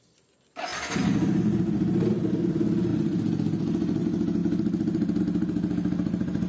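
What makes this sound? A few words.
motorcycle engine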